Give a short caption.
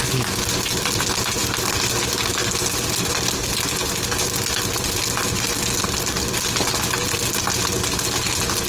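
Oil crackling in a frying pan: scattered small pops over a soft steady hiss.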